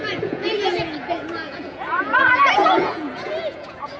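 Voices calling and chattering, with a loud, high-pitched shout about two seconds in.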